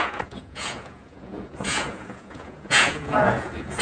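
Air-operated diaphragm pump running on compressed air as it transfers fuel, with a hissing puff of exhaust air about once a second on each stroke. A short spoken word comes near the end.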